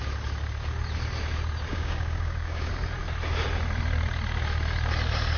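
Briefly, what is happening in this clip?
A small engine idling steadily, giving a low, even hum.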